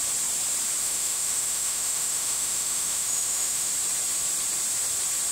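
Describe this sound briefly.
Electric drill running steadily with a Ford 302 engine valve chucked in it, spinning while carbon is cleaned off the valve head by hand. It makes a loud, even hiss with a faint motor whine underneath.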